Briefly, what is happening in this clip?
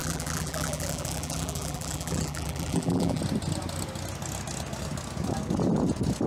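A Morris Minor convertible's engine running as the car pulls away, fading out.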